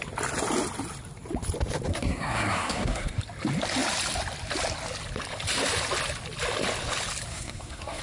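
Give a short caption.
Irregular splashing and sloshing of water as a hooked redfish thrashes at the surface, mixed with knocks and rubbing of the camera being handled.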